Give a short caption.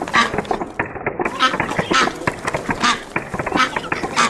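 Ducks quacking rapidly and continuously, many harsh calls overlapping.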